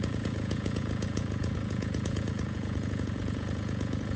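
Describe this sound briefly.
Mitsubishi TL33 33 cc two-stroke brush cutter engine running steadily at an even speed.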